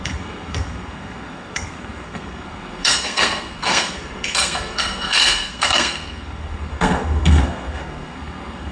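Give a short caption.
Metal utensil clinking against a small ceramic dish.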